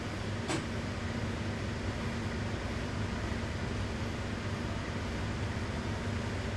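Steady low hum of workshop background noise, with one short sharp click about half a second in.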